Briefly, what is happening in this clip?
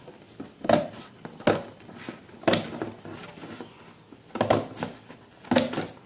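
Scissors snipping through the cardboard of a cistern's box to cut off its printed fixing template: irregular snips.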